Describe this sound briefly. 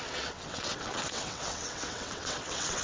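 Rustling of tent fabric and guy line with irregular small clicks and scrapes as a tent peg and its adjuster are handled while pitching a tent.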